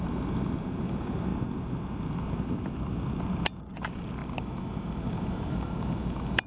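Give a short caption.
Steady cabin noise of an Airbus A330 in cruise, the rush of its Rolls-Royce Trent engines and airflow, with a few faint clicks.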